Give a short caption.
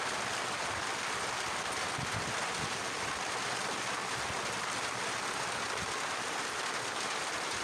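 Steady rain falling, a dense even hiss throughout, with a few dull low thumps here and there.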